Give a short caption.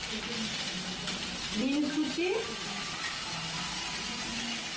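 Chopped carrots, green beans and capsicum sizzling steadily in hot ghee in a kadai as they are tipped in from a steel plate, with a few light clicks of pieces and plate.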